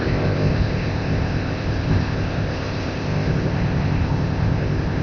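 Railway station concourse ambience: a steady low drone under an even wash of background noise.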